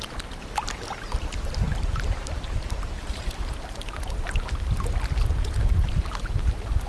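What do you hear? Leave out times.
Water lapping and splashing lightly against a cedar strip canoe's hull, with scattered light clicks and knocks.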